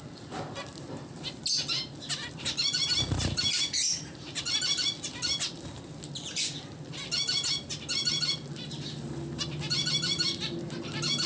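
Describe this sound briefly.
A flock of zebra finches feeding together, with short wing flutters and sharp pecking ticks throughout.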